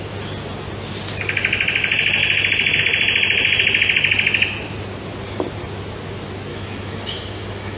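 An animal's pulsing trill, about ten pulses a second, starts about a second in, swells briefly, then holds for about three seconds and stops abruptly. A single faint click follows, over a faint steady low hum.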